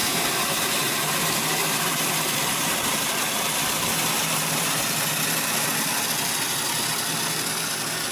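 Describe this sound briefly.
Stone-cutting saw running steadily as it cuts through a block of nephrite jade.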